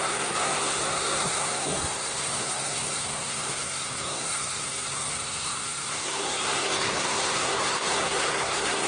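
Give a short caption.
Plarail battery-powered toy trains running on plastic track: a steady motor whir with the wheels running on the rails.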